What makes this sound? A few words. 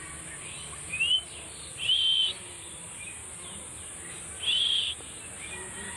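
parakeet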